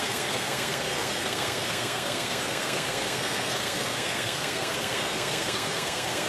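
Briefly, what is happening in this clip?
Water running steadily at a beaver dam, an even rushing hiss.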